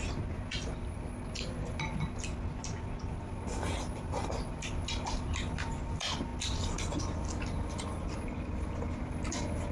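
Eating by hand from plastic plates: scattered soft clicks and taps of fingers and food against the plates while rice is mixed and picked up, with chewing.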